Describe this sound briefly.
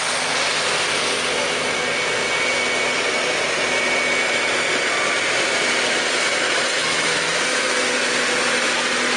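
Diesel engine of a CSX maintenance-of-way track machine running steadily as the machine travels along the rails.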